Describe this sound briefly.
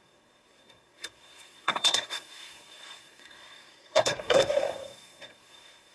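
Metal clanking and knocking as the rope-cutting test rig and its weight plate are handled.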